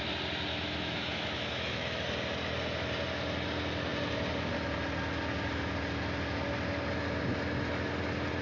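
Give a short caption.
Stationary wheat thresher running steadily as wheat is fed through it. It is driven through its PTO shaft by a New Holland 480 tractor's diesel engine working under load.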